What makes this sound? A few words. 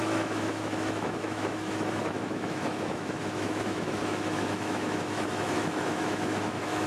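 motorboat engine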